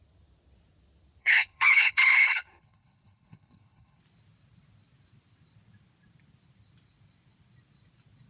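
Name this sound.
rooster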